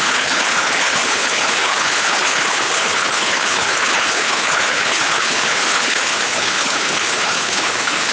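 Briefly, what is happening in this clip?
Heavy rain falling steadily on broad plant leaves and bare ground, a dense, even hiss of drops.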